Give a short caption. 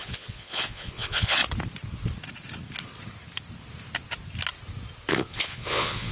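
Knife working dry wood.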